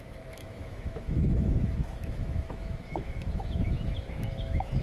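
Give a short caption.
Baitcasting reel being cranked while an angler fights a hooked striped bass, over low wind and water noise on the boat, with a steady thin whine throughout.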